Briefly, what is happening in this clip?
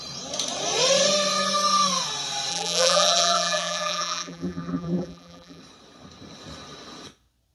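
Soundtrack of drone footage playing from a TV speaker: a steady hiss with a high whine.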